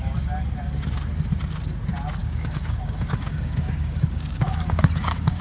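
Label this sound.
horse hooves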